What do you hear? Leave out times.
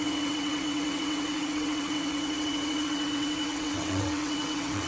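Robot vacuum cleaner running on a hard wooden floor.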